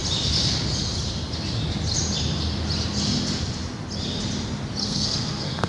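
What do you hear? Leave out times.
Small birds chirping, many short high calls following one another without a break.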